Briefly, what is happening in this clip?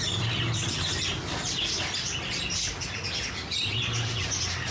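Many small birds chirping and twittering, short high calls scattered throughout, over a low drone that comes and goes.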